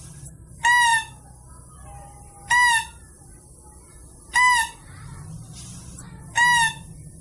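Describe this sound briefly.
Lure call for the lesser mouse-deer (kancil).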